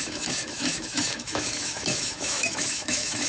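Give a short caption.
Wire whisk stirring thick butternut squash pudding in a stainless steel saucepan.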